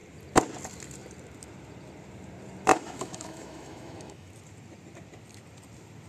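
Axe chopping a dry log: two sharp wooden strikes about two and a half seconds apart, the second followed by a smaller splintering crack.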